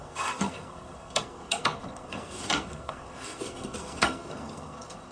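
Scattered small plastic clicks and light rattling as a microwave door interlock microswitch is pushed into its plastic mounting bracket among the wiring, with one sharper click about four seconds in.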